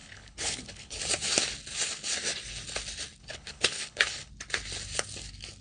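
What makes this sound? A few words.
plastic bag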